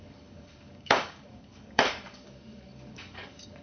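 Two sharp clicks about a second apart as a man swallows a pound coin, the fourth in a row.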